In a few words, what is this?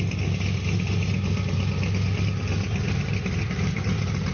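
car engine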